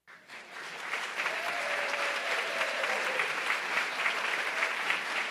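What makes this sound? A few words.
applause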